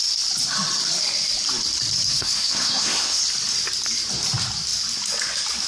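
Water splashing and trickling around a small boat on an underground cave river, with a steady high hiss, faint distant voices and one sharp click about two and a half seconds in.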